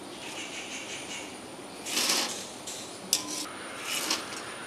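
Crisp fried maida rings clattering as they are tipped from a wire skimmer into a mesh strainer, in two short bursts about two and four seconds in with a sharp tick between, over a faint hiss of frying oil. The dry rattle ('gili gili') is the sign that the rings are fully fried and crisp.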